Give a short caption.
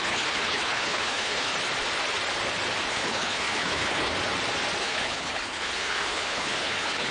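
Ocean waves washing and breaking against the rocks of a jetty, the surf noise swelling and easing as the waves come in.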